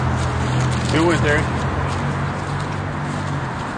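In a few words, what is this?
traffic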